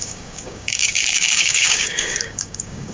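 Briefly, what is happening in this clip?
Diamond painting in progress.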